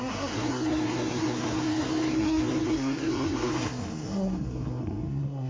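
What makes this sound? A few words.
car engine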